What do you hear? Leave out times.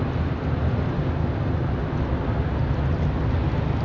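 Distant freight train running along the railway on the far bank of a wide river, heard across the water as a steady low rumble.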